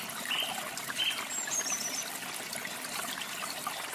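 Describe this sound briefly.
Steady trickling, running water, with small birds chirping now and then in short quick clusters of notes.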